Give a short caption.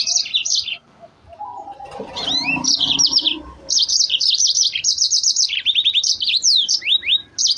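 Yellow-fronted canary singing vigorously in long, fast rolling trills, phrase after phrase with short breaks.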